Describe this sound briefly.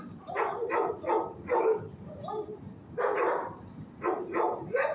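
Dogs in a shelter kennel barking over and over, short barks coming in quick runs with brief pauses between.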